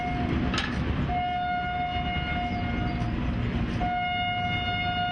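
Indian Railways locomotive horn sounding in three blasts of one steady note: a short one, one of about two seconds, and a third held on. The low rumble of the passenger train rolling by runs underneath.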